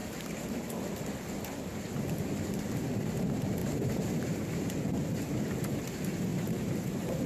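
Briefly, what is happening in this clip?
Thunder after a lightning flash.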